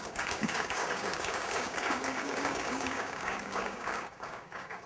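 Audience applauding: a room full of people clapping, which starts at once, holds for about four seconds and then dies away.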